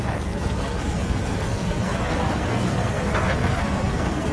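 Beef steaks sizzling in a frying pan, a steady hiss of frying fat.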